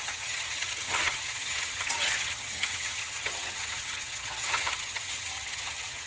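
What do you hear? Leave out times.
Rice sizzling as it is stir-fried in a metal wok, with a steady frying hiss. A wooden spatula stirs and scrapes the rice, and it knocks sharply against the pan now and then.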